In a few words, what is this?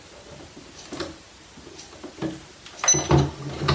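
sewing machine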